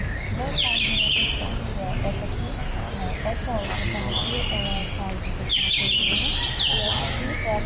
Soundscapes > Nature
AMBBird-ZH6 Paricatuba, nature, park, historic, birds singing, bem te vi, relics, tourist guide, walla, reverb, portuguese FILI URPRU
Ambiência. Pássaros, natureza, parque, histórico, canto, bem-te-vi, guia turístico, vozerio, reverberação, português brasileiro. Gravado em Paricatuba, Amazonas, Amazônia, Brasil. Gravação parte da Sonoteca Uirapuru. Em stereo, gravado com Zoom H6. // Sonoteca Uirapuru Ao utilizar o arquivo, fazer referência à Sonoteca Uirapuru Autora: Beatriz Filizola Ano: 2025 Apoio: UFF, CNPq. -- Ambience. Birds, nature, park, historic, birds singing, bem te vi, relics, tourist guide, walla, reverb, portuguese recorded at the Ruins of Paricatuba, Amazonas. Recorded at Paricatuba Amazonas, Amazônia, Brazil. This recording is part of Sonoteca Uirapuru. Stereo, recorded with the Zoom H6. // Sonoteca Uirapuru When using this file, make sure to reference Sonoteca Uirapuru Author: Beatriz Filizola Year: 2025 This project is supported by UFF and CNPq.
amazon, amazonas, ambience, bem-te-vi, birds, birdsong, brasil, brazil, field-recording, guide, nature, portuguese, soundscape, sound-studies, touristic, trees, walla